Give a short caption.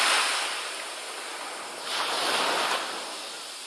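Small ocean waves breaking and washing up a sand beach.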